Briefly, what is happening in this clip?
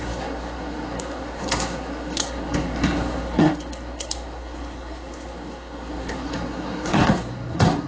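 Metal tongs clicking and clinking against the wire rack of an air fryer oven in a run of short, sharp knocks.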